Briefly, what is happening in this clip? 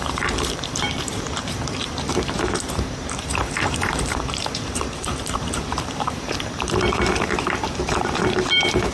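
A dog eating from a bowl close to the microphone: irregular crunching and chewing of dry kibble mixed with soft sweet potato, paprika and beef, with short gaps between mouthfuls.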